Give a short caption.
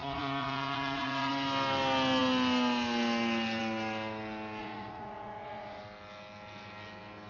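Engine of a large-scale radio-controlled P-39 Airacobra model running in flight, its propeller note droning throughout.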